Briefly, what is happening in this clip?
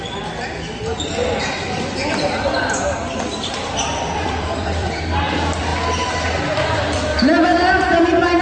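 Badminton rally echoing in a large indoor hall: repeated sharp racket strikes on the shuttlecock and players' footfalls on the court, over a steady murmur of background voices.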